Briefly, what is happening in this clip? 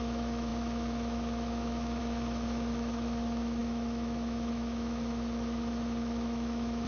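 John Deere 850 tractor running a Harper Goosen CS-5400 chipper shredder off its PTO with a steady hum.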